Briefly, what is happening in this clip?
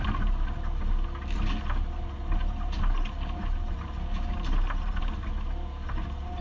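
Excavator engine running steadily under load, heard from inside the cab, with a hydraulic whine that shifts in pitch as the controls are worked. Repeated knocks and cracks as the bucket rips a tree stump and its roots out of the ground.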